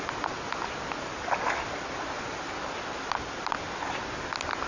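A few sharp clicks and knocks with faint rustling as an angler handles a landed fish and his tackle in the bankside weeds, the three loudest clicks in the second half.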